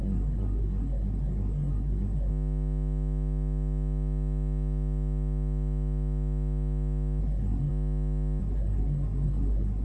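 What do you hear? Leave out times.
Steady low electrical hum with many overtones.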